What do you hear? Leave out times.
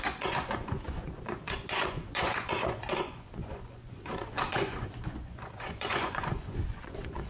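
Hand ratchet clicking in short back-and-forth strokes, in irregular bursts, as a nut is snugged up.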